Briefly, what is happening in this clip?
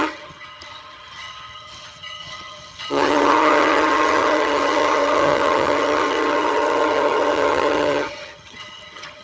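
Steam whistle of Strasburg Rail Road's Canadian National 89, a 2-6-0 steam locomotive, over the low rumble of the approaching train. It blows a long blast, a longer one, two brief toots.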